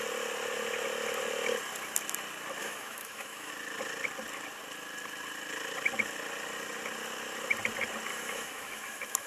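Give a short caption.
Dirt bike engine running as it is ridden along a snowy forest track.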